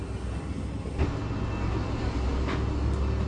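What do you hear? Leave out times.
Steady low mechanical rumble of airliner ground machinery at the gate.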